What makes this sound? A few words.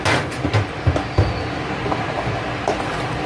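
spoon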